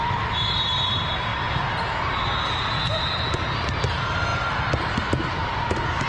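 Din of a busy volleyball tournament hall: steady background chatter, with sharp slaps and bounces of volleyballs that come more often in the second half.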